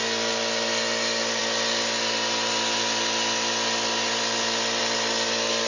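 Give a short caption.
Air compressor running steadily, driving a drywall texture hopper gun that sprays texture with a constant air hiss.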